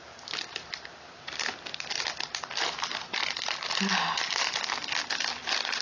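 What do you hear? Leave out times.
Plastic snack pouch crinkling as it is torn open and handled, with many short sharp crackles.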